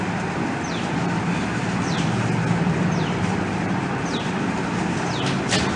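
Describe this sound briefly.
IBell Deluxe tower fan running, a steady rush of air over a low motor hum.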